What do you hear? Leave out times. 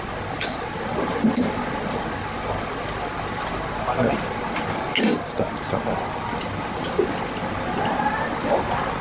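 Badminton string being woven by hand through a racket on a stringing machine, with scattered sharp clicks and ticks of string against string, frame and metal clamps.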